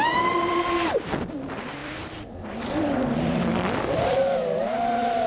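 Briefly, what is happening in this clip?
Racing quadcopter's Lumineer 2206 2350 kV brushless motors spinning HQ 5x4.5x3 tri-blade props, whining with a pitch that rises and falls with the throttle. It is held high.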